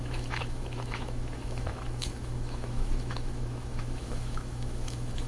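Close-miked chewing and eating: many small wet mouth clicks and smacks as noodles are chewed, with a steady low hum underneath.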